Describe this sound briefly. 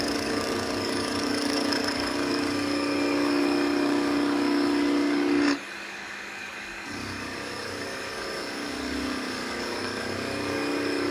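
Spinning magnolia blank on a wood lathe being cut by a hand-held gouge, shavings tearing off in a steady cutting noise.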